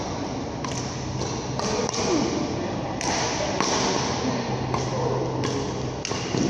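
Badminton rally in a reverberant sports hall: sharp racket hits on the shuttlecock about once a second, with a couple of short squeaks that fit court shoes on the floor. A low hum comes and goes behind them.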